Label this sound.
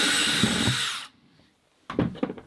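drill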